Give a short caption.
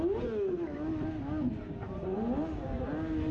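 Motorcycle engine revving up and down again and again during stunt riding.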